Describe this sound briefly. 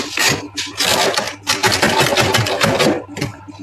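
Thick frost being scraped off the inside of a freezer in quick, repeated strokes that come in runs with short pauses between them.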